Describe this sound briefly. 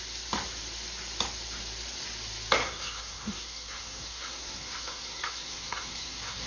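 Meat cleaver chopping cooked whole chicken on a thick round wooden chopping block.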